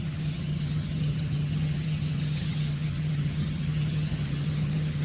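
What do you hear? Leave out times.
A steady low mechanical drone, a constant hum that holds level throughout, like a motor running.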